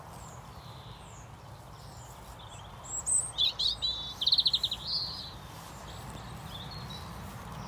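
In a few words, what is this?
songbird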